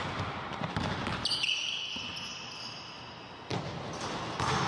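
Basketball bouncing on a hardwood gym floor in separate thuds. A high-pitched squeak starts about one and a half seconds in and fades over the next couple of seconds.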